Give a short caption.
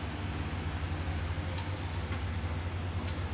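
Diesel engines of several Kobelco, Cat and Zoomlion hydraulic crawler excavators running steadily under load as they dig, a deep continuous drone, with a few faint knocks scattered through it.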